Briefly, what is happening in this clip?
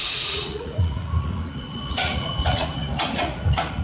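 Headset counting and packing machine running.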